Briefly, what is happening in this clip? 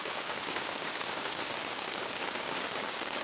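Steady rain, a dense even hiss of countless drops.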